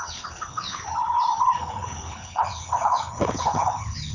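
White-rumped shama singing: varied whistled phrases interleaved with a run of quick, high, falling notes.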